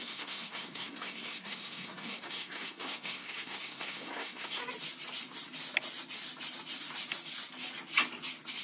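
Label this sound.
scraping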